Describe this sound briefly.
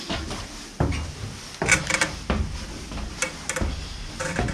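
Footsteps climbing stairs in a small, enclosed space.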